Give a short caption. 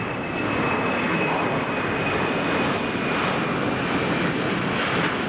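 Boeing 737-900ER's CFM56 turbofans at climb power as the airliner passes overhead: a steady jet rumble with a faint fan whine that slides slowly down in pitch.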